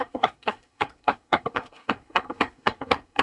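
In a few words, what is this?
ceiling demolition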